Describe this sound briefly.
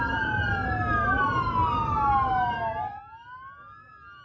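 Several police sirens wailing out of step, each rising and falling slowly, over a dense low rumble of noise.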